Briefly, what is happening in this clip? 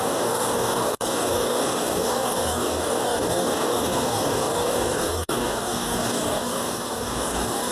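Aquarium filtration running: a steady rush of moving water with a low pump hum underneath, cut off for an instant a few times.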